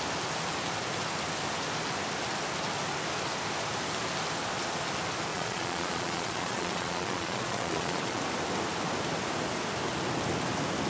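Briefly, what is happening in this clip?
Steady rain falling on open water.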